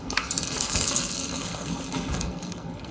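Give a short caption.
Cheerios pouring from a plastic cereal dispenser into a plastic measuring cup.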